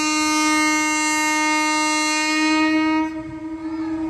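Indian Railways locomotive horn sounding one long, steady note, loud for almost four seconds, then falling to a softer held tone.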